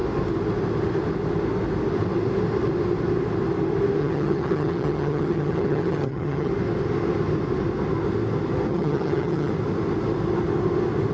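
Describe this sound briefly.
Boeing 777-200 airliner heard from inside the cabin: a steady, loud drone of engines and rushing air.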